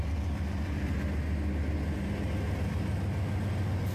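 GE diesel-electric freight locomotives, a Dash 8 among them, passing close at slow speed, their diesel engines giving a steady low rumble. A short hiss comes near the end.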